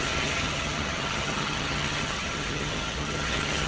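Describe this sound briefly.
Airbus A321-231's IAE V2500 turbofan engines running at taxi power as the airliner taxis. A steady rumble with a constant whine over it.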